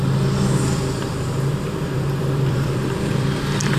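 Car running on the road, heard from inside the cabin: a steady low engine and road drone.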